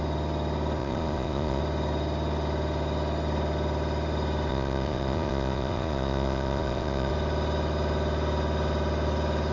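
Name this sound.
milling machine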